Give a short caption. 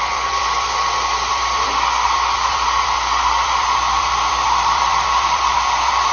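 Handheld 1200 W travel hair dryer running steadily, a rushing of air with a constant high whine, its nozzle held against a computer mouse.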